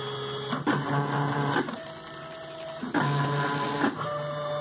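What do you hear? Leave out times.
Homemade roller-chain-driven CNC router's axis drive motors running as the machine plots lines with a pen at 150 inches per minute.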